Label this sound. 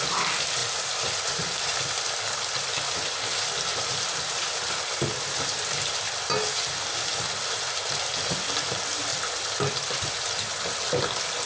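frying food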